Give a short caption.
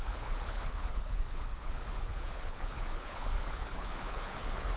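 Wind buffeting the microphone: a steady rushing noise with a heavy, fluctuating low rumble.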